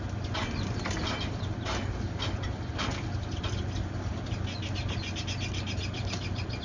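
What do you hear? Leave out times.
Light clicks and taps of gloved hands and a small instrument working on a table, over a steady low hum.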